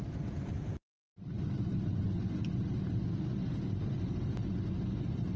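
Steady low rumble of a car on the move, heard from inside the cabin, broken by a brief gap of total silence about half a second in.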